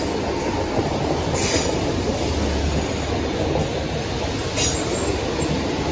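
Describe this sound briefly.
Northern Class 150 Sprinter diesel multiple unit passing close by: its diesel engines and wheels running loud and steady on the track.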